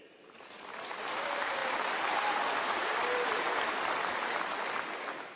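Large crowd applauding, swelling up within the first second or so, holding steady, then dying away near the end.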